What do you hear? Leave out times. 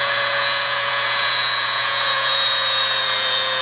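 Ryobi MTR-42 trim router running at full speed and routing a groove along a softwood board: a steady high whine with the hiss of the bit cutting wood.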